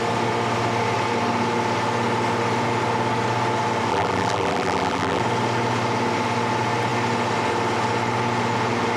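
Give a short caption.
John Deere tractor engine running steadily under load while pulling a grass mower, with a steady whine over the engine.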